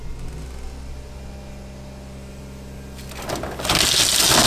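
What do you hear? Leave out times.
Case wheel loader's diesel engine running while its forks push down on an old sedan's roof.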